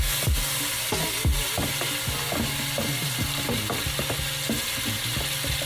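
Marinated chicken feet scraped with a wooden spoon into hot curry oil in a pressure-cooker pot, the oil sizzling throughout. A few strong thuds in the first second and a half, then lighter knocks and clicks as the spoon works the pieces out of the plastic tub.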